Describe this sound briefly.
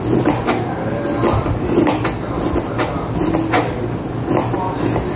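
Kitchen knife chopping onion on a cutting board.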